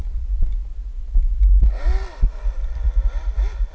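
Electric motor of a SkeeRide RC snowmobile on a 3S battery, whining in pitch arches that rise and fall with quick throttle blips from about two seconds in, over a steady low rumble.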